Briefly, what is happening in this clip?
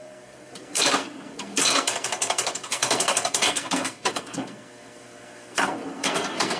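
Williams Fun Fest electromechanical pinball machine in play: irregular bursts of fast mechanical clicking and clatter from its score reels, relays and coils, with short ringing tones among them.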